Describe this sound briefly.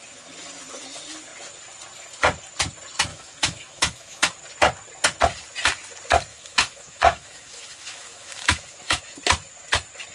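Chopping with a blade on a wooden block or board.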